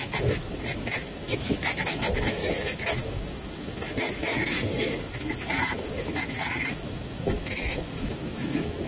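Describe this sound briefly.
Pencil scratching on sketchbook paper in many quick, short strokes, faint.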